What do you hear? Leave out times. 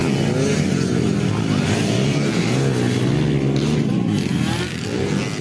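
Several motocross dirt bikes running hard around a dirt track, their engines revving up and dropping back again and again as the riders accelerate over the jumps, the overlapping engine notes rising and falling.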